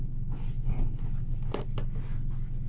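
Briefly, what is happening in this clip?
Steady low hum with light handling noises.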